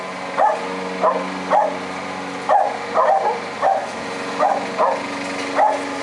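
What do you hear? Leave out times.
A dog barking over and over in irregular runs of short barks, over the steady hum of a lawn mower engine running.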